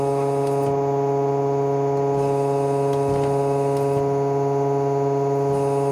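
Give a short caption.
Hydraulic test stand's power unit, its pump and motor, running steadily under about 1,200 PSI: an even hum made of a low drone and several steady higher tones.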